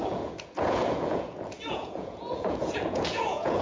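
Wrestling ring impacts: a loud thud of a body landing on the ring canvas about a second in, and more heavy impacts near the end, with crowd voices.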